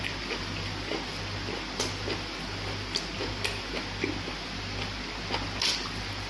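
Close-up eating sounds of pounded fufu and egusi soup taken by hand: scattered wet clicks and smacks of chewing, with a louder smack near the end as a ball of fufu goes into the mouth, over a low steady hum.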